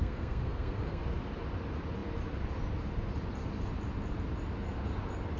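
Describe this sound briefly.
Steady outdoor background noise with a low rumble and a faint run of high chirps early on.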